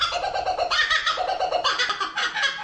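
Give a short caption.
Laughing kookaburra giving its laughing call.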